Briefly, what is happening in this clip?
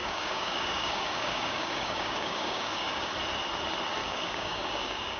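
Aerosol can of whipped cream spraying.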